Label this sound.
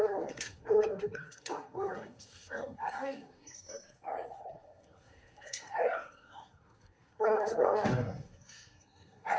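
dog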